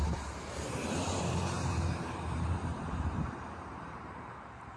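A passing SUV: its engine and tyre noise are loud at the start and fade away over the first three to four seconds.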